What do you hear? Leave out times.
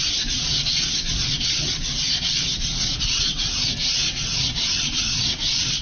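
Steel santoku blade stroked back and forth on a wet 1000 grit whetstone.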